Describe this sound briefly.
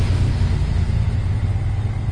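A passing road vehicle.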